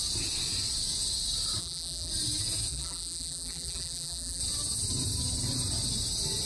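Steady high-pitched chorus of insects in garden foliage, running without a break.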